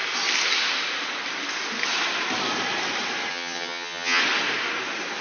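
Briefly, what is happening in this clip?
Ice hockey play on the rink: skate blades scraping the ice in bursts of hiss.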